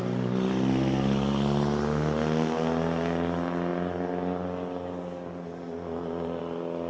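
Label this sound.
rally car engine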